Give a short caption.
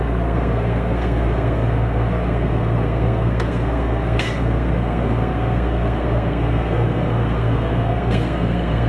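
Interior running noise of a JR West 227 series electric train.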